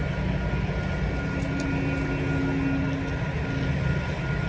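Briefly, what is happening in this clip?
A large engine idling steadily: a low, even hum with a few steady tones over it.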